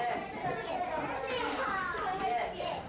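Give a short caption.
Many children's voices talking and calling out at once, a steady overlapping classroom chatter with no single voice standing out.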